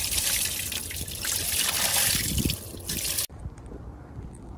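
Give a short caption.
Water poured from a bucket splashing over a tyre and alloy wheel onto asphalt, rinsing the wheel.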